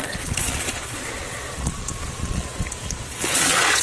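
A plastic bucket scooping water and soaked charcoal out of a barrel. It is quiet at first, then there is a brief splash of water near the end as the bucket is lifted.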